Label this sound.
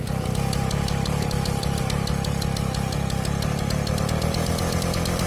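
pump engine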